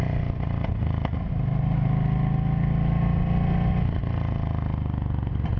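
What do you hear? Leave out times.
Cruiser motorcycle engine.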